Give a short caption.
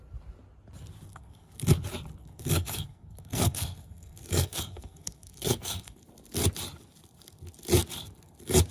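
Knife chopping fresh green herbs on a wooden cutting board.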